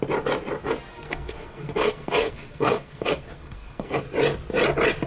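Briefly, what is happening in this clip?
Mechanical pencil scratching across the lid of a cardboard box in short, quick sketching strokes.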